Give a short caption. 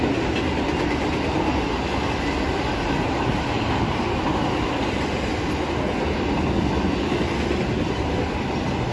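Double-stack container freight train rolling past at steady speed: a continuous rumble of steel wheels on rail from the passing well cars.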